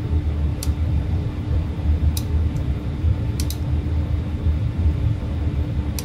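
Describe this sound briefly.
Computer mouse clicking.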